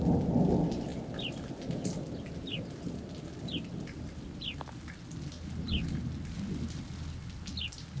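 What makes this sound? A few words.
rain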